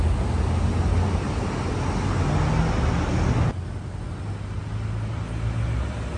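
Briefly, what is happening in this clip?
City street traffic noise.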